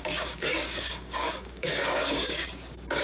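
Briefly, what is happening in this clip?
Wooden spatula stirring and scraping semolina (rava) as it dry-roasts in a nonstick pan, in repeated, irregular rasping strokes against the pan's surface.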